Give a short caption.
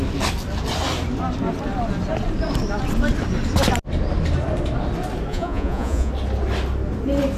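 Indistinct chatter of people close by, with footsteps on stone paving and stone steps.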